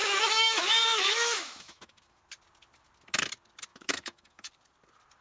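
Handheld electric router running for about two seconds, its pitch sagging briefly several times as the bit bites into the fibreboard, then stopping. A few short knocks and clicks follow.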